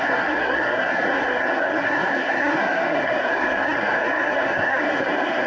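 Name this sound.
diesel heater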